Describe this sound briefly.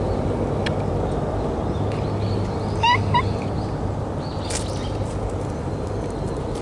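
Short cat meows.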